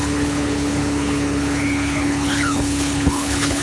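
Towing motorboat's engine running steadily at speed, a constant drone with wind and rushing water over it.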